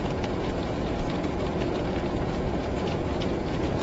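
Classroom ambience: a steady low rumble with faint, scattered light clicks.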